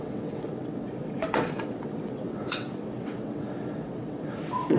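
Scissors snipping through flexible water-cooling tubing: two sharp metallic clicks about a second apart, then a short clatter of clinks near the end.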